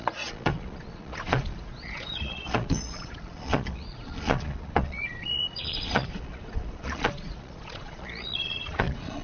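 Cleaver knife chopping garlic cloves on a bamboo cutting board: irregular sharp knocks on the wood. A bird repeats a short stepped whistled chirp several times behind them.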